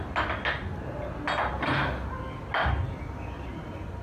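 Chrome-plated adjustable dumbbells clinking and knocking, metal plate against metal plate, a handful of times in the first three seconds as the pair is brought together over the chest.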